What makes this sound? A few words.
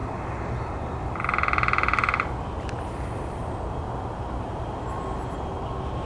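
woodpecker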